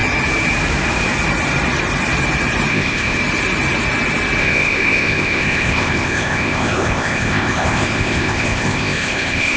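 Steady drone of workshop machinery, an even rushing noise with a thin, constant high whine, with no strokes or changes.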